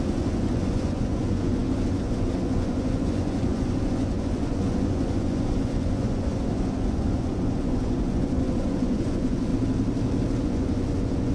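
Steady noise inside a vehicle driving at highway speed through heavy rain: tyres on the flooded road and rain on the windshield, over a low engine drone.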